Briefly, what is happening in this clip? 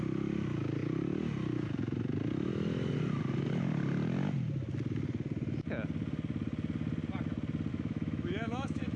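Dirt bike engine running close to the microphone, the revs rising and falling constantly as it is ridden along a rough trail.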